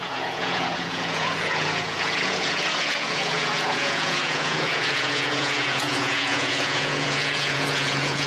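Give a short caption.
Piston engines of several World War II propeller fighters flying overhead in a mock dogfight.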